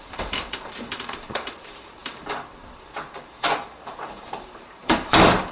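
Wooden panel door swung shut, closing with a loud bang about four and a half seconds in, just after a lighter knock. A scattering of soft taps comes before it.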